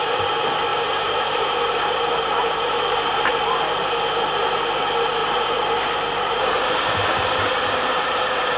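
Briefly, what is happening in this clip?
A steady machine hum made up of several fixed tones, with a few faint clicks.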